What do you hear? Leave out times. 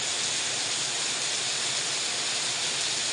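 Heavy rain falling steadily, an even hiss of water.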